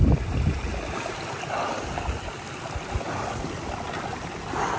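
Running water from a mountain stream, a steady rush with a few brief gurgling swells. In the first second, wind rumbles on the microphone.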